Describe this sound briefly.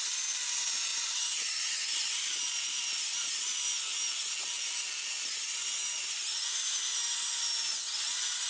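Handheld electric die grinder running at high speed with a carving bit cutting into wood, starting suddenly. The high whine wavers as the bit bites.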